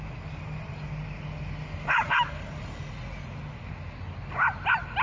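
Small white fluffy dog yapping at a remote-control toy car: two quick sharp barks about two seconds in, then a run of four more near the end.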